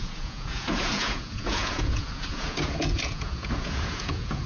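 Scattered clicks and knocks of hands handling a blue plastic electrical box and its wiring.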